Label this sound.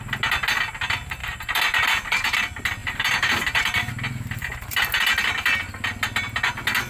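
pipe wrench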